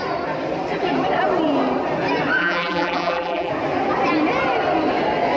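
Background chatter of several people's voices overlapping, with no clear words.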